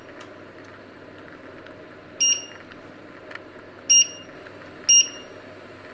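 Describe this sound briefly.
Touch controls of a glass-ceramic cooktop beeping as they are pressed: seven short beeps of one pitch, unevenly spaced, over a faint steady hum.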